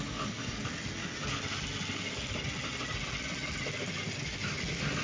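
Two battery-powered Plarail toy trains running head to head on plastic track: small electric motors and gearboxes whirring with a steady rattle as the trains push against each other. The rattle grows louder about one and a half seconds in.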